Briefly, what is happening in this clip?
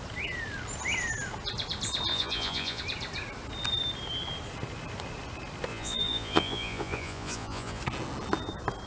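Songbirds singing and calling: many short chirps and downslurred whistles.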